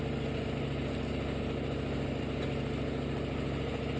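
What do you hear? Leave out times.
A 1993 Ford F-250's 7.3-litre IDI V8 diesel running under steady load at low speed, heard from the front fender along with tyre and wind noise.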